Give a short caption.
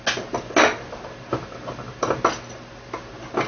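Irregular small clicks and clinks of hand assembly: steel screws and a screwdriver knocking against an aluminium extrusion and a plastic bracket as the bracket is screwed on by hand, with a few sharper knocks among them.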